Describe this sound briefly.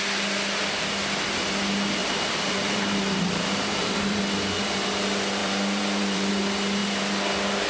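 Fimaksan Fi.120 tandem band saw running with a steady hum.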